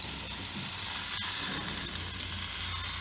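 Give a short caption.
Pork trotters searing in a Ninja Foodi multicooker pot, sizzling steadily while metal tongs turn them, with scattered sharp clicks of the tongs against the pot.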